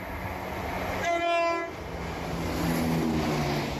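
Class 170 Turbostar diesel multiple unit sounds one short horn note about a second in, then passes close by with its diesel engines and wheels on the rails, loudest about three seconds in and fading towards the end.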